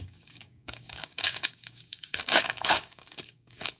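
The plastic-foil wrapper of a 2019 Donruss Optic football trading-card pack being torn open and crinkled by hand, in several short rips and rustles.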